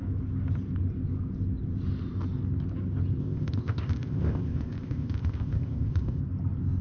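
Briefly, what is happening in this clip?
Steady low rumble with a faint even hum, and light clicks and taps scattered over it.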